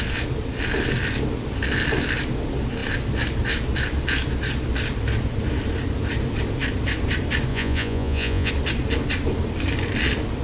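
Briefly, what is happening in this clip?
LASSCo BBS-1 stainless steel safety razor with a Gillette Silver Blue blade scraping through lathered stubble on the jaw and neck in short strokes.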